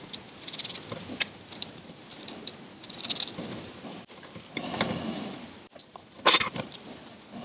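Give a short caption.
Small clicks and faint rustling as hands handle a motorcycle dash-camera module and its metal mounting bracket.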